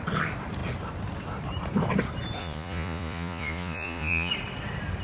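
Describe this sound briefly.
Two dogs play-fighting, with a run of short dog vocalisations over a low outdoor rumble.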